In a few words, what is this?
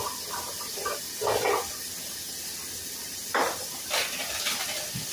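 faucet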